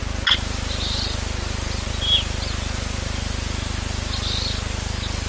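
Bird calls: one sharp, click-like note about half a second in, then a few faint short high chirps.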